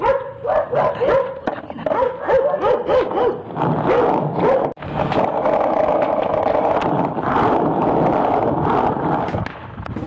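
Dogs barking and yelping repeatedly, the barks overlapping and coming thick and fast.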